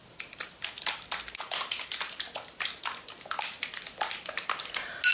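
Small plastic Poopsie milkshake cup of water and slime powder being shaken, giving faint, irregular sloshing and tapping. About five seconds in, a phone timer alarm starts ringing with a steady tone.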